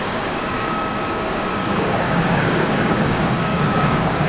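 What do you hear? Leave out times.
Airbus A350-900 airliner's Rolls-Royce Trent XWB jet engines whining steadily as it lands and rolls out along the runway.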